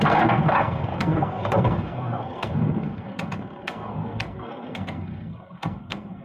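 Two Beyblade Burst tops, Drago Fafnir and Spryzen, spinning in a plastic stadium: a rattling whir with sharp clicks as they collide. It is loudest at first and fades as the tops slow and settle near the centre, with only scattered clicks toward the end.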